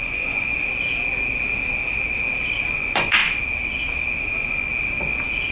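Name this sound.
pool balls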